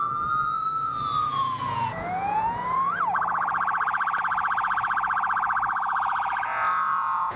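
Police escort sirens sounding: a slow rising-and-falling wail, then a fast warble for about three seconds, giving way near the end to a steady rush of noise.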